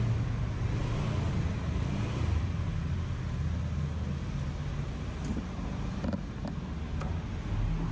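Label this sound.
scooter engine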